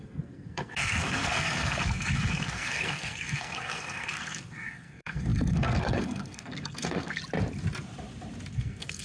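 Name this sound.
water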